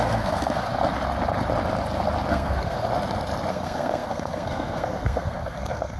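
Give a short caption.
Wind buffeting the microphone outdoors.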